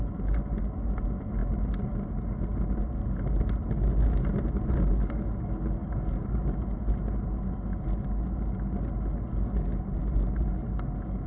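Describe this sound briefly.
Steady low rumble of wind and tyre noise picked up by a camera on a moving bicycle on wet asphalt.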